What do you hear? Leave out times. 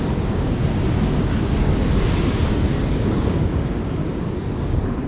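Ocean surf breaking and washing over rocks, with wind buffeting the microphone.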